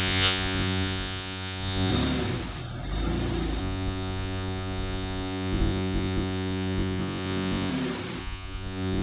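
Ford EL Falcon six-cylinder engine just started on LPG, louder for the first moment, then settling into a steady idle whose note shifts slightly about seven seconds in.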